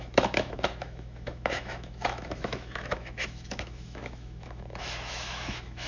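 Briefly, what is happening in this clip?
A cardboard washi tape gift box being handled and opened on a wicker surface.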